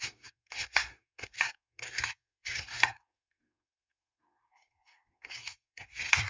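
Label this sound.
spoon scraping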